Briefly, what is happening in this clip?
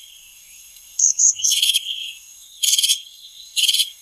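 Crested tit calling.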